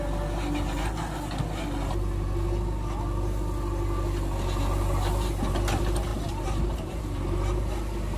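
A steady engine-like running sound, a low continuous hum with a held mid-pitched drone, with a few short clicks partway through.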